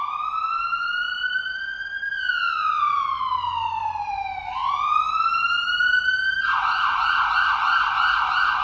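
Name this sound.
siren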